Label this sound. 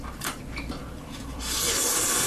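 noodle slurping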